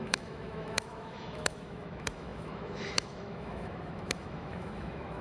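Trading cards being flipped through one at a time, each card moved across the stack with a sharp snap: about eight snaps, more spaced out toward the end, and a brief sliding rustle of cards a little past halfway. A steady low hum underneath.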